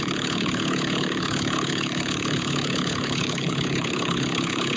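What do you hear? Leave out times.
Engine of the towing vehicle running at a steady speed, with a steady hiss over it.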